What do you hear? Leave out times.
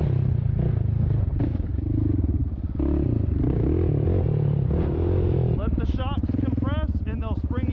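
Honda TRX700XX sport quad's single-cylinder engine idling steadily.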